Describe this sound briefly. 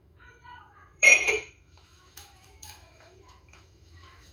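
Ceramic plant pots clinking against each other as they are handled and set down.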